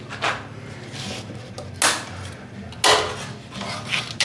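A few sharp knocks and clicks from wood pieces and a bar clamp being handled on a workbench: one about two seconds in, another a second later, and a quick double near the end.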